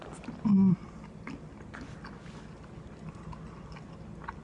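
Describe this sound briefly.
A person chewing a mouthful of cauliflower and cashew curry, with many small soft crunches and clicks.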